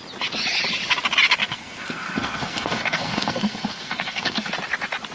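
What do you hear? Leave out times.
Griffon vulture calls.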